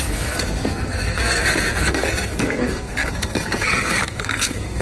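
Hockey skate blades scraping and cutting across rink ice in a run of short strokes and stops.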